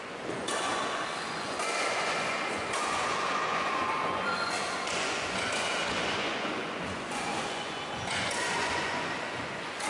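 Badminton rackets striking a shuttlecock back and forth in a doubles rally: a string of sharp hits, roughly one every second or so, each ringing on in the echo of a large hall.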